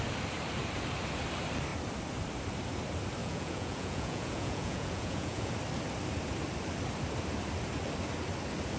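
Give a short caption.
Rain-swollen creek rushing through rapids, a steady loud wash of churning water.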